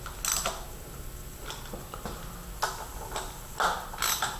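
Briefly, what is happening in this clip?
Hand socket ratchet clicking in short runs with pauses between them as intake manifold bolts are run down and snugged before torquing.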